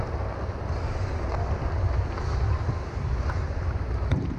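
Ice hockey game heard from rinkside: a steady low rumble and hiss of the rink and play on the ice, with one sharp knock about four seconds in.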